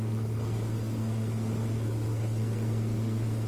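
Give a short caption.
Seaplane's propeller engines running steadily in flight, very loud from inside the cabin: an even, unchanging low drone.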